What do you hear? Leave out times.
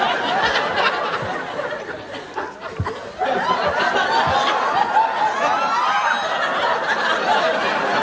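Studio audience laughing, many voices together.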